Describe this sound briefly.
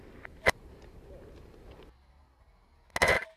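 Airsoft guns firing.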